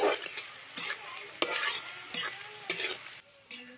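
Sliced onions sizzling in hot oil in a wok while a metal spatula stirs and scrapes them, five quick strokes. About three and a half seconds in, the frying sound cuts off and it goes much quieter.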